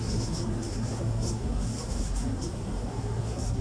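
Marker pen writing on a whiteboard: a quick series of short scratchy strokes as symbols are written out, over a steady low hum.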